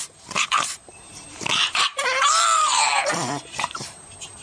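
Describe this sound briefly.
White bulldog puppy howling.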